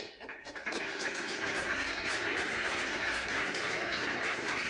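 Audience applauding, a dense, even patter of many hands clapping at a steady level that fades out near the end.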